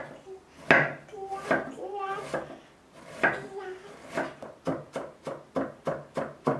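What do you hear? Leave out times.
Chef's knife chopping onion on a wooden cutting board.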